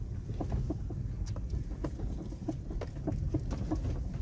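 Suzuki Celerio driving slowly over a rough, rocky track: a steady low rumble with frequent small knocks and clicks from stones under the tyres.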